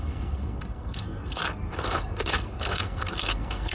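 Gloved fingers scraping and picking at gravel and grit around a stoneware bottle set in concrete. Short, irregular scrapes and clicks of stone begin about a second in.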